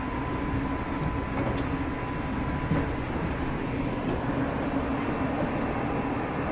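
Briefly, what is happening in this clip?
Interior running noise of a JR Shikoku 8000 series limited-express electric train: a steady rumble of wheels on rail, with a faint whine slowly falling in pitch.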